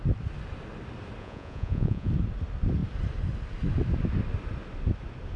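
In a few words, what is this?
wind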